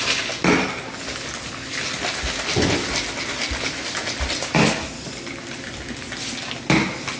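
Three sharp knocks: one about half a second in, one in the middle and one near the end, with faint voices between them.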